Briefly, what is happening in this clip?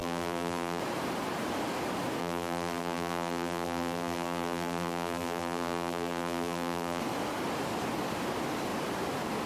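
Whitewater rapids rushing over boulders: a steady, unbroken noise of churning water.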